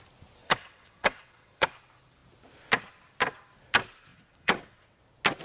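Hammer blows on a wooden pallet: about nine sharp whacks, roughly two a second with a short pause midway, knocking a board loose from the pallet.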